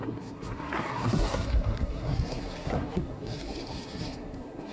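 Wind buffeting the microphone and water slapping against the side of an anchored boat on choppy sea, with a few heavier gusts and slaps in the middle.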